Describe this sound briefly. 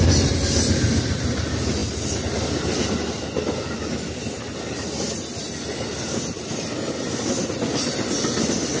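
A passenger train approaching and passing at speed.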